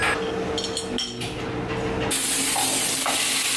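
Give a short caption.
Kitchen cooking sounds over a steady appliance hum: hissing sizzle of food frying in a pan, with clinks of dishes and utensils.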